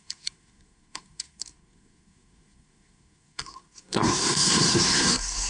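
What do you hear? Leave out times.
A knife-punctured DJI Phantom 4 Pro lithium-polymer drone battery: scattered small clicks and crackles.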